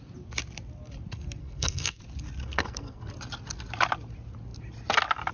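Wood fire crackling in the firebox of a metal camp stove: irregular sharp pops and crackles, about half a dozen, over a low steady background.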